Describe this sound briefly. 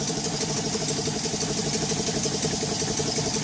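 Small Yamaha 3 hp outboard motor running, revved up and down in several quick swells.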